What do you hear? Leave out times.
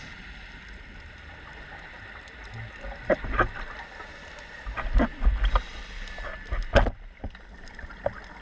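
Scuba divers breathing through regulators underwater.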